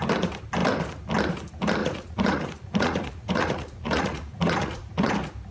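Rhythmic CPR chest compressions on a training manikin, each push a plastic thunk with a rustle, at a steady pace of a little under two a second, the 100–120 per minute rate of CPR.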